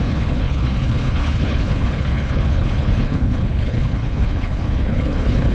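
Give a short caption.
Enduro motorcycle engine running under way, its pitch rising and falling again and again as the throttle is opened and eased, over a steady low rumble.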